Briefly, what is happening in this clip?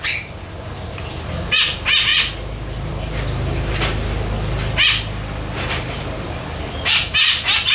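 A bird giving short, sharp high chirps over and over, in irregular clusters of two or three.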